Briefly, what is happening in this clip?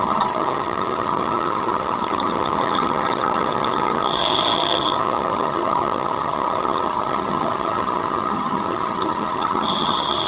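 Scuba diver breathing through a regulator underwater.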